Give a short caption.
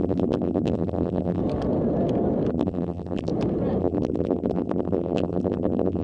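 Wind buffeting the camera's microphone.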